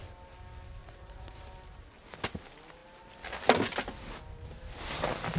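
A woven plastic grow sack full of soil and potatoes being lifted into a wheelbarrow and emptied: a knock near the middle, the loudest thump about three and a half seconds in as the sack lands on the barrow, then rustling and soil pouring near the end. A faint steady buzzing hum sits underneath.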